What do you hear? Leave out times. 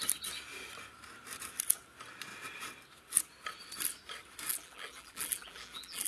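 Flat woodcarving chisel pushed by hand through an old weathered board, slicing and scraping the wood. Many sharp, irregular cracks come through as fibres and chips break away.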